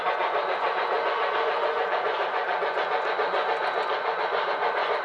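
Model train running on a layout: a steady mechanical running sound with a faint high whine.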